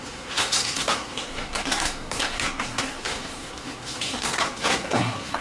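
A run of quick, irregular clicks and taps, like small objects being handled and knocked during clearing up.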